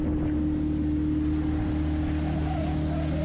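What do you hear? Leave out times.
Motorboat engine running at speed across choppy water.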